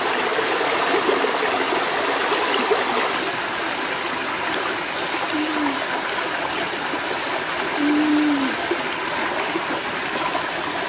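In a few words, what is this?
stream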